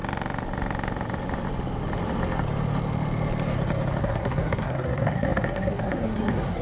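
Yamaha RX-King 135's single-cylinder two-stroke engine, fitted with a packing-power exhaust, running steadily at low revs as the motorcycle rolls slowly. It grows a little louder and fuller about two seconds in.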